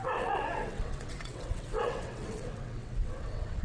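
Two short animal calls in the background, about two seconds apart, with a few low thumps near the end.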